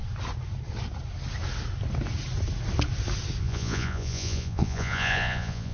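Rustling and shuffling of a person moving about and handling things. About four and a half seconds in comes a single sharp knock, the loudest sound, followed by a brief wavering squeak.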